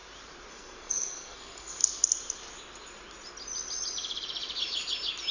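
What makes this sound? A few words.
bird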